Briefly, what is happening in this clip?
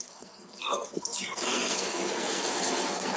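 Marinated chicken drumsticks sizzling as they are laid into hot oil for shallow frying.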